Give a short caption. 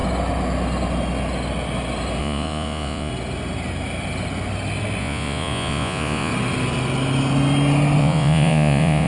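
Wind rumbling on the microphone.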